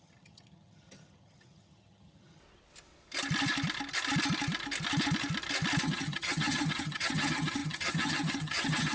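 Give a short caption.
A 79cc Predator four-stroke single-cylinder engine being pull-started with its recoil starter.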